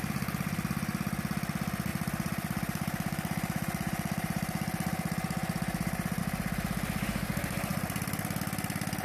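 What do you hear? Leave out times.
Kawasaki 14 hp engine of a ride-on mower running steadily as the mower is driven along in gear.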